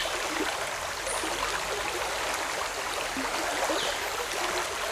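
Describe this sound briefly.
Shallow forest stream flowing with a steady rush of water.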